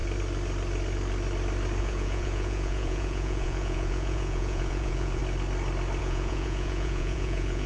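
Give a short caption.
A 2012 BMW 335i's turbocharged 3.0-litre straight-six cold-starting through its stock exhaust: a brief crank.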